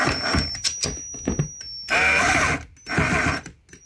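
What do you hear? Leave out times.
Cordless drill-driver driving screws in short bursts.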